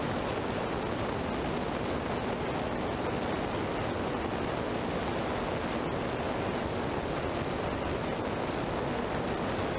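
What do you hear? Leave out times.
Steady rush of wind and tyres running through water on a wet road, heard on an action camera's microphone mounted on the outside of a moving vehicle. The noise stays even, with no change in pitch or level.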